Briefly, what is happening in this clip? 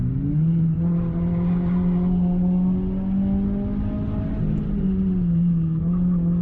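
Renault Clio 3 RS 197's naturally aspirated two-litre four-cylinder engine pulling hard uphill, heard from inside the cabin.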